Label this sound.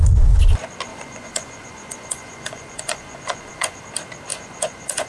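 laptop keyboard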